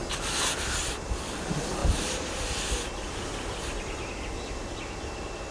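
Carbon fishing pole being shipped out, its sections sliding and rubbing through the hands in two scraping stretches, with a dull knock about one and a half seconds in, over a low steady rumble.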